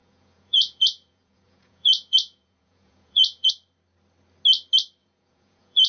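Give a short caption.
Caged male quail calling.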